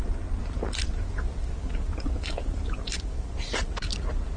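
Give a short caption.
Close-miked chewing of soft cream cake, with scattered sharp clicks throughout over a steady low hum.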